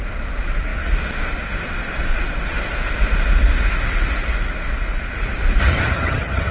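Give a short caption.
Wind buffeting the microphone of a skier's camera, a low rumble that comes and goes in gusts, over the steady hiss of skis sliding on snow.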